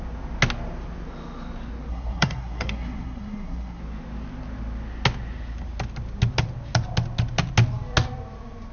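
Computer mouse clicks and keyboard keystrokes: a few separate clicks, then a quick run of about ten key taps in the last few seconds, over a low steady hum.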